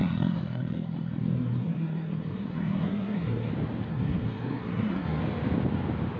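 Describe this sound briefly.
Wind buffeting the microphone and street traffic noise while riding along a road.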